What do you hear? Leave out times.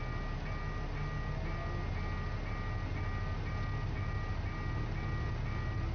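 Level-crossing warning bell ringing in a fast, even repeating pattern over a low engine rumble.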